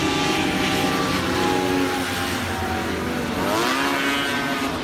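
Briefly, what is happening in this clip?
Formula 1 racing hovercraft engines and thrust fans running hard, several craft at once.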